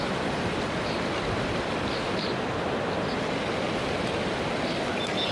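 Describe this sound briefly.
Steady rush of flowing river water, an even hiss with no breaks. Faint high chirps sound now and then above it.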